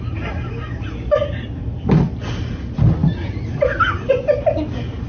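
Short bursts of giggling from two girls, with a few short knocks in the first half.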